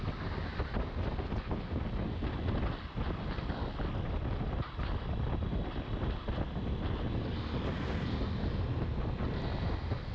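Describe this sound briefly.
Wind buffeting a GoPro microphone on a moving motorcycle, with the engine running underneath. A short, steady low hum rises out of the noise a few times.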